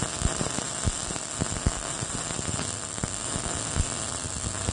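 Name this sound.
MIG welder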